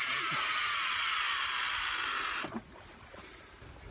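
Baitcasting reel's spool whirring as line pays out on a cast. It starts suddenly, falls slightly in pitch as the spool slows, and cuts off abruptly after nearly three seconds.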